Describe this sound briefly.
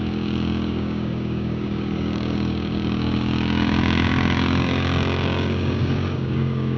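Motorcycle engine at track speed, recorded on board with wind rush.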